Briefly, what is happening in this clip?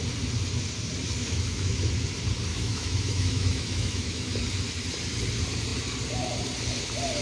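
Steady outdoor background: a low, wavering rumble under an even hiss, with no distinct event.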